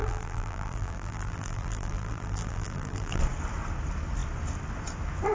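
Two short pitched animal calls, one at the very start and one near the end, with a single thump about halfway between, over a steady low rumble.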